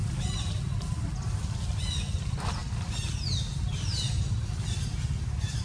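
Birds chirping, with short high calls and a couple of quick falling whistles, over a steady low rumble.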